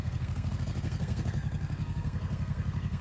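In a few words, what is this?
motorcycle engine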